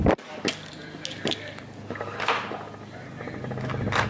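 A few sharp clicks and knocks from handling a dried-out marker on a stone countertop, the loudest about a third of a second in and another near the end, with a short rustle in between.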